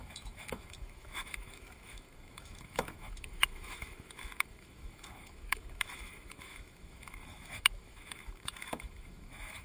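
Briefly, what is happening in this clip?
Kayak paddling on calm water: paddle blades dipping and splashing, with sharp clicks and knocks scattered irregularly throughout.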